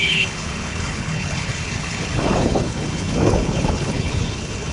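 Heavy wind buffeting the microphone on a moving motorcycle, a dense low rumble with road and engine noise under it, swelling twice near the middle.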